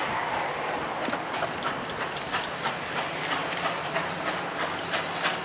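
Nickel Plate Road 765 steam locomotive hauling a passenger train with two diesel locomotives behind it, approaching at speed: a steady running noise with a string of sharp, irregular clicks and clacks from the train on the track.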